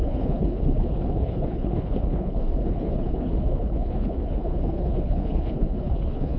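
Steady low rumble of a car driving at motorway speed, tyre and engine noise heard from inside the cabin.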